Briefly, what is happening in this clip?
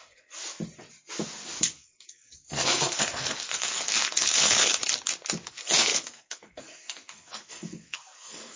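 Sealed plastic bags of Lego pieces crinkling and rustling as they are handled, with scattered sharp clicks.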